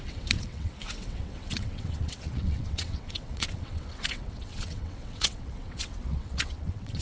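Footsteps of a person walking on a wet, very muddy footpath, a short step sound about every half second, over a steady low rumble.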